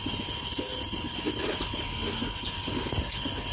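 Crickets chirring steadily at a high pitch, with a short run of four quicker chirps a little higher up about half a second in.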